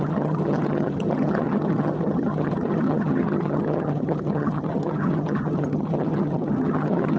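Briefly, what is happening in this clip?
Wind buffeting the microphone.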